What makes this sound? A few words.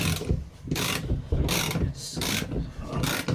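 ratchet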